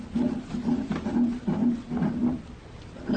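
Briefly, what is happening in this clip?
Rusty small metal parts handled on the sprayer's pump rod, with a perished old seal crumbling off it: a string of knocks, scrapes and rubs.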